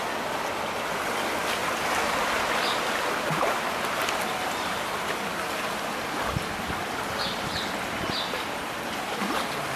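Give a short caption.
Steady rushing of floodwater and rain over a flooded street, with short high chirps here and there and a few brief knocks.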